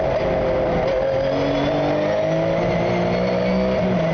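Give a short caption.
Porsche 911 race car's flat-six engine at racing speed. It revs up through the gears, its pitch dropping sharply at each upshift, and falls away with downshifts as it slows for corners before pulling hard again.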